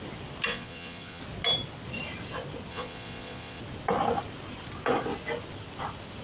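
Spatula clicking against a non-stick frying pan while handling a pancake: two light clicks a second apart, then after a pause two more, each followed by a few fainter ticks.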